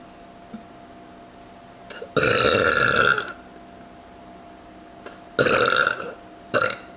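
A young woman burping loudly three times: a long burp about two and a half seconds in, a shorter one near six seconds, and a brief one right after it.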